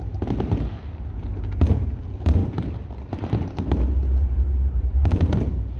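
Large aerial fireworks display: shells bursting and crackling in quick succession, with heavier booms about one and a half, two and five seconds in.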